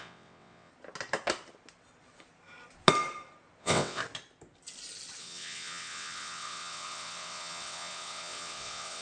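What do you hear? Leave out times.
A few sharp knocks and clinks of kitchenware.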